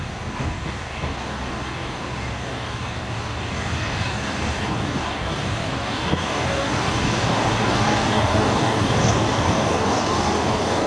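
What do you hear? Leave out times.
Chizu Express HOT3500 series diesel railcar running into a station, its engine and wheels rumbling and growing louder as it draws alongside.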